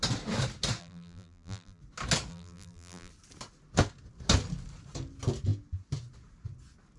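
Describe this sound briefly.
Lid of a Moultrie All-in-One hog feeder being pressed and knocked down to seat it tightly on the feeder: a run of irregular knocks and thuds.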